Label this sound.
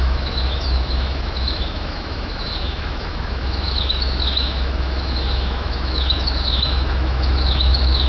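chirping animals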